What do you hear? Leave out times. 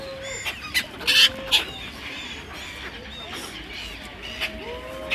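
Birds calling.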